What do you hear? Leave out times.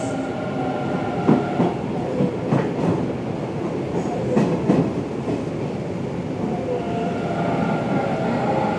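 Hanshin 1000 series electric train running, with the whine of its Mitsubishi IGBT-VVVF inverter and traction motors over the rumble of the wheels.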